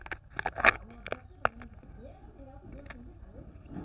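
Sealed lid being peeled off a plastic Kinder Joy egg cup, with a few sharp crinkles and crackles of the packaging during the first second and a half and a single click about three seconds in.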